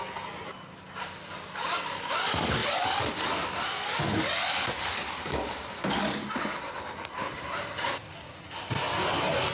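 UDIRC 1202 1:12-scale electric RC truggy driven in surges across a hard tiled floor: motor and drivetrain whining under throttle, tyres hissing on the floor, with falling whines as it backs off between bursts.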